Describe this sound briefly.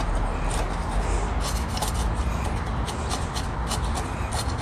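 Coarse gritty bonsai soil mix rustling and scratching as it is pressed and poked into a terracotta pot with fingers and a small stick, with many small clicks of grit.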